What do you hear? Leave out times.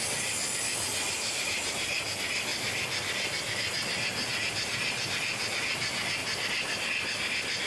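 HO-scale Trix DB class 10 model steam locomotive, refitted with a Lemo-Solar motor in place of its screaming original, running with its coaches: a steady whirr of motor and gearing mixed with a rapid clicking rattle of wheels on the track.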